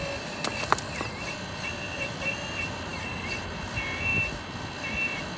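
Radio-controlled hydraulic excavator's pump and valves giving a steady high whine that wavers as the grapple arm moves, with a couple of sharp clicks about a second in.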